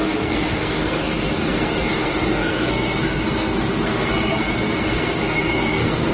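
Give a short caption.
Steady low engine drone with a faint steady hum, unbroken and even in level.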